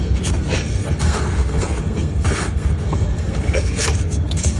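Several short rustles and scrapes of hands handling cardboard trading-card boxes and cards on a tabletop.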